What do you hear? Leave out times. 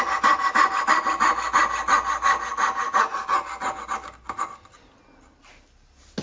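Fret saw cutting through wood with rapid, even strokes, removing the waste between dovetails.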